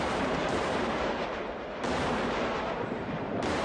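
Temple-festival vedikettu fireworks: massed firecrackers going off in rapid, overlapping succession, merging into one continuous loud barrage. Fresh surges of bangs set in several times.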